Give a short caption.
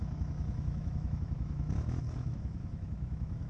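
ATV engine running steadily at low revs, a constant rumble.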